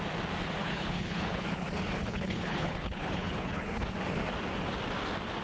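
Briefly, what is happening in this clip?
Steady rush of wind and propeller noise from a multirotor FPV drone, picked up by its onboard camera's microphone, with a low hum that wavers slightly in pitch.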